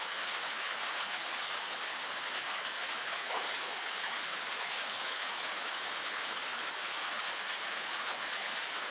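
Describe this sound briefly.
Steady rush of water gushing from outlet pipes and splashing down.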